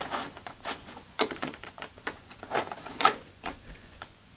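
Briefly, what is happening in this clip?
Jean Claude Constantin Steuerrad wooden puzzle box being worked by hand: irregular light clicks and clacks as its wooden levers and pieces are slid and pushed.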